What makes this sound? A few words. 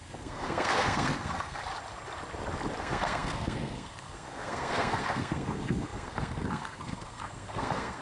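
wind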